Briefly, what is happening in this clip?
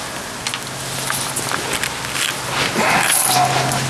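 Handling noise: scattered clicks, rustles and scrapes as the camera is moved about.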